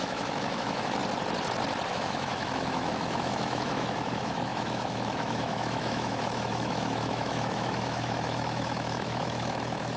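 Propeller engine running steadily, its spinning propeller giving a continuous drone with a low hum beneath.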